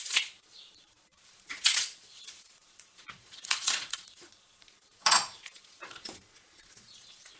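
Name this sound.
handling noise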